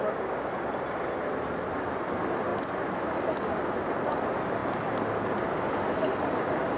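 Steady rolling noise of a pack of inline speed skaters' wheels on the road surface, mixed with spectators' voices. A few faint high, thin tones come in near the end.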